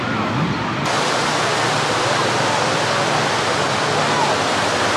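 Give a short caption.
Beach ambience: a steady wash of small waves breaking on the shore, with distant voices of people on the beach.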